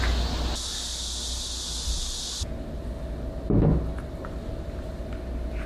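A steady hiss, then a ceramic pasta plate set down on a round mat on a table with a single knock about three and a half seconds in.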